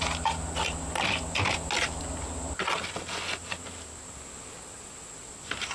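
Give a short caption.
Hand tools working wet mortar into a stone veneer: irregular short scrapes, clicks and taps of a trowel and float against stone and mortar, in clusters with brief pauses.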